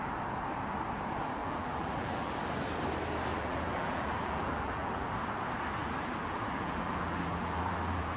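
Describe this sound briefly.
A steady, loud outdoor roar: jet engines of a Boeing 787 airliner on final approach mixed with road traffic, and strong wind buffeting the microphone.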